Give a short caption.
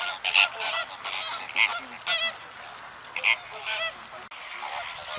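A flock of greater flamingos calling.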